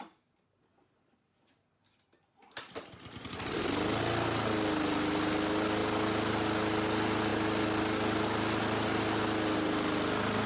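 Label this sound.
lawn mower engine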